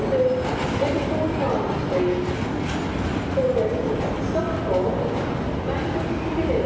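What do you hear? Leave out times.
Diesel-hauled freight train of covered hopper wagons running through a station.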